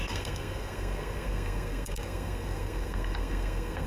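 Scattered clicks of a computer keyboard and mouse, with a sharp pair of clicks about two seconds in, over a low steady hum.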